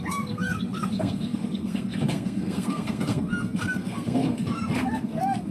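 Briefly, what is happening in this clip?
Puppies squeaking and whimpering as they nurse: many short, high squeaks in quick runs, over a steady low hum.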